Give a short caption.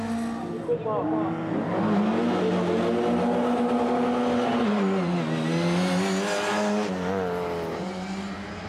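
Classic Mini's four-cylinder engine revving hard through a slalom run, its pitch repeatedly climbing and dropping as it accelerates, shifts and brakes for the cones.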